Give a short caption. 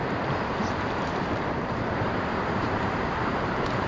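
Steady rush of river water pouring over a low weir and its white-water chute.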